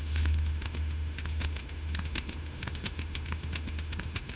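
Computer keyboard typing: quick, irregular keystrokes as code is edited, over a steady low hum.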